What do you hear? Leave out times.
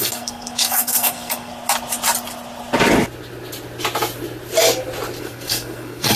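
Scattered short clicks, clinks and knocks of hand tools and bicycle parts being handled as a mountain bike is taken apart, in a few short snippets over a faint steady hum.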